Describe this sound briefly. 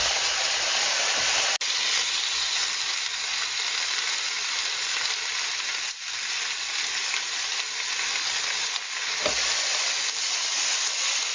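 Pork slices sizzling steadily on a round, slotted Korean barbecue grill plate, with a few sharp clicks from the metal tongs turning the meat.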